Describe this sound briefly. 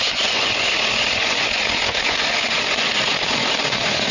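AOSTOK 6-inch battery-powered mini chainsaw running steadily as its chain cuts through a soaking-wet branch.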